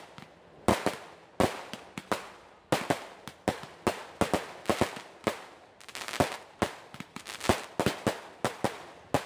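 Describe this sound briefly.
Aerial fireworks launching and bursting in quick succession.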